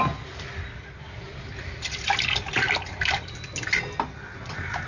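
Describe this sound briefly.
Thin wheat-starch batter being poured into a large aluminium pot of hot water while it is stirred with a wooden stirrer. The liquid splashes steadily.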